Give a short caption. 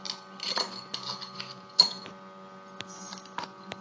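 Light clinks, scrapes and knocks of a clay heater plate with its coiled heating element being handled and seated into a clay electric stove body, its wire leads rattling.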